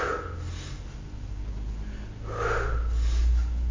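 A man breathing forcefully through pull-ups: two loud, hard breaths, one right at the start and another about two and a half seconds later, over a low steady hum.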